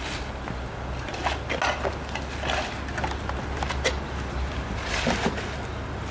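Scattered small clicks, knocks and rustles as props and tissue paper are handled, with a sharp knock about one and a half seconds in and a short cluster of clatter about five seconds in.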